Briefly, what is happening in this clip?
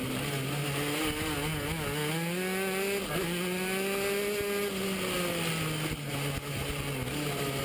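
Go-kart engine running hard through a lap, its pitch climbing on the straights and dropping back as it slows for the corners, several times over.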